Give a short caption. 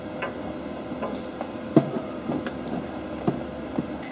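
Steady electrical hum from running equipment, with a few scattered short clicks and knocks as hardware is handled.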